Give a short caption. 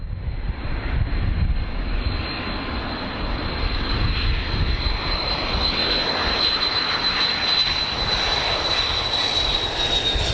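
Boeing 727 trijet on landing approach, its Pratt & Whitney JT8D engines running loud over a deep rumble.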